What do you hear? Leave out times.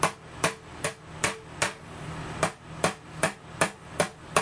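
Hammer striking a bent metal license plate held on a wooden post, reshaping it.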